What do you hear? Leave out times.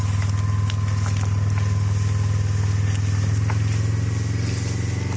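John Deere Gator utility vehicle's engine running at a steady pitch as it drives over rough grassy ground, with a faint whine above it and scattered light clicks.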